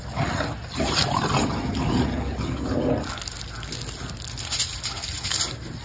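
Aluminium foil being folded and crimped shut into a cooking packet, crinkling crisply in the second half. Before that there is a duller, low rustling.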